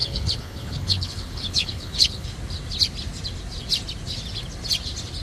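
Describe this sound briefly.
A flock of Eurasian tree sparrows chirping: many short, sharp chirps in quick succession, over a steady low rumble.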